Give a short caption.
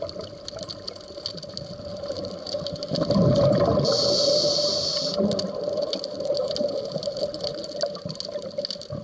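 Scuba diver breathing through a regulator underwater.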